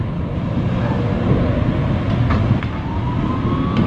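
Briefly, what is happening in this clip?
Jet ski engine running hard with the rush of water as the craft circles.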